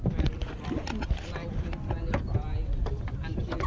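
Wind buffeting an action camera's microphone, a continuous low rumble, with scattered short knocks and snatches of nearby voices.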